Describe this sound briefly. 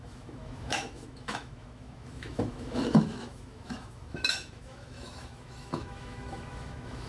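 Steel tire levers clanking and scraping against a scooter wheel rim as a tire is pried over the rim by hand.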